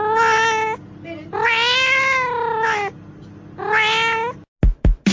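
Domestic cat meowing: three long, drawn-out meows, the middle one the longest. About four and a half seconds in, the meows give way to a run of sharp beats.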